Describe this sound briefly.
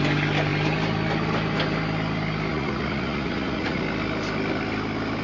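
Heavy truck's engine running under load as the truck drives forward pulling a towed truck on a chain.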